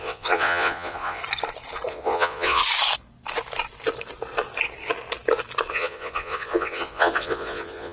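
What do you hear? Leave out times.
Close-up chewing and crunching of McDonald's chicken nuggets: many small wet clicks of chewing.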